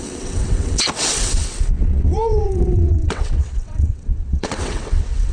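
Fireworks going off in a strong wind: a crack and a hiss about a second in, then three sharp bangs as the shells burst, about one and a half seconds apart. Wind buffets the microphone throughout, and a falling wail comes just before the first of the three bangs.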